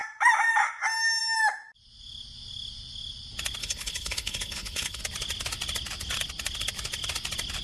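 A rooster crowing once, a cock-a-doodle-doo in three parts lasting about two seconds. After a short pause, a steady high-pitched buzz with rapid ticking starts and carries on.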